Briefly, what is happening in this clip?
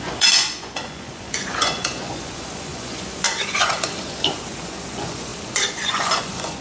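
Metal spatula stirring and scraping chicken pieces in a steel karahi.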